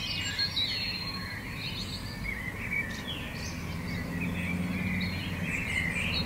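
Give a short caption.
Dawn chorus: many songbirds singing at once, with overlapping chirps and trills throughout, over a steady low background rumble.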